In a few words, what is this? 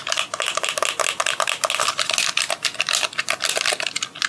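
finger tapping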